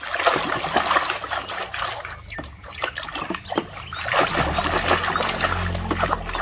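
Water splashing and trickling as a muddy toy gun is rinsed and scrubbed by hand, with small knocks of plastic against plastic.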